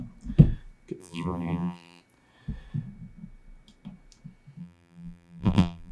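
Hands handling components and wires on a plastic solderless breadboard: scattered knocks and clicks, strongest about half a second in, with a sharp double knock near the end.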